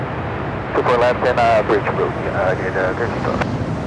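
Steady low jet rumble from a four-engined Airbus A380 on final approach, heard from the ground, with a voice talking over it about a second in.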